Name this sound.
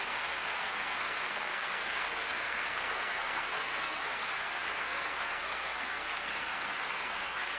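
audience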